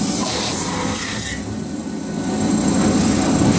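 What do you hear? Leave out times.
Industrial noise from a robot-loaded Leifeld metal spinning machine at work.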